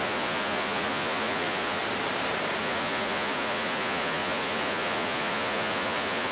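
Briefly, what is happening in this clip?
Tirathgarh Waterfall's two streams plunging into the rock pool: a steady, even rush of falling water.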